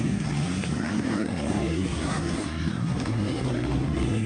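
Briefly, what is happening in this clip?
Several motocross dirt bikes running hard on the track at once, their engines overlapping and rising and falling in pitch as riders open the throttle and shift.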